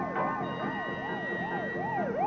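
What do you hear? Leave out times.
Police car siren wailing in a fast yelp.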